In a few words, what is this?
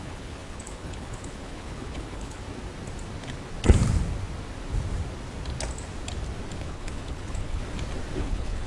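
mouse and keyboard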